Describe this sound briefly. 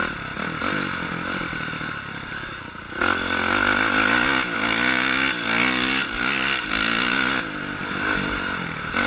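Honda CRF450 dirt bike's single-cylinder four-stroke engine revving hard up and down through the gears at race pace, recorded onboard.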